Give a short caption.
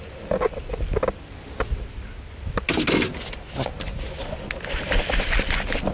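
Handling noise from fishing rods and reels being picked up and worked in a small boat: scattered clicks, knocks and rustling of gloves and sleeves.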